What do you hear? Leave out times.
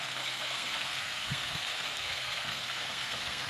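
Water rushing steadily, a continuous splashing hiss without a break.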